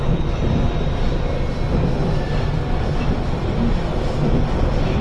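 JR Shikoku 5000 series electric train running, heard from inside the car: a steady low rumble of wheels and running gear, with faint steady tones from the Toshiba IGBT inverter-driven traction equipment.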